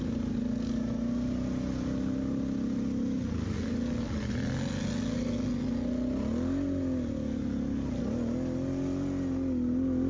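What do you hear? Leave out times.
Kawasaki KFX 700 V-Force quad's V-twin engine running steadily on the move, its pitch dipping and rising a few times as the throttle eases off and opens again.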